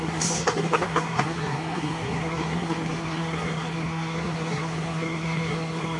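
Diesel engine of a heavy hydraulic construction machine running at a steady, even pitch, heard from the cab. A few faint clicks and rattles come about a second or two in.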